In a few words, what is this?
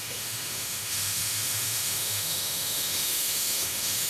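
running water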